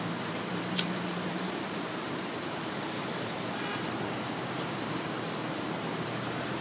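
Outdoor background noise with a steady low hum, and a short high chirp repeating about three times a second. Two sharp clicks come near the start, about a second apart.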